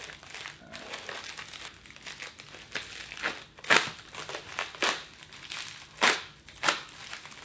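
White plastic FedEx Pak mailer crinkling and rustling as it is opened and handled, with several sharper, louder crinkles in the second half.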